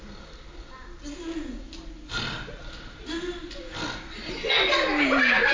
Düsseldorf, Tonhalle, sound performance for kids - düsseldorf, tonhalle, sound performance for kids
asecond example of the same performance for kids - here: he human sound piano
soundmap d - social ambiences and topographic field recordings
Düsseldorf, Germany, 10 February 2011, 15:47